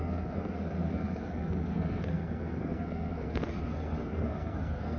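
Steady low hum of the parasail tow boat's engine below, with a rush of wind on the microphone, and a single faint click about three and a half seconds in.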